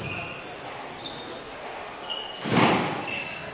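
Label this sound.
squash ball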